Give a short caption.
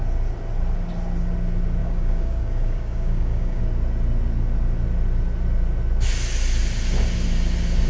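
Sangi Railway 101 series electric train (car KuMoHa 106) running, with a steady hum of motor and running gear.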